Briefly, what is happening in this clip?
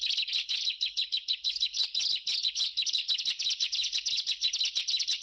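Ciblek (prenjak) songbird calling loud and fast.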